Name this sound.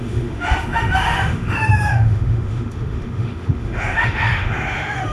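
rooster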